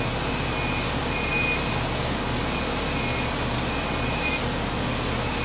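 The hydraulic pump of a 1/14-scale RC hydraulic excavator runs steadily. A high whine comes and goes every second or so as the boom and bucket are worked and the pump takes up load.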